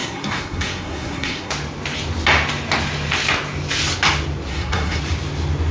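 A few sharp knocks and clatters as a tray is carried and set down on a table and shifted, the loudest about two seconds in, over a steady low hum.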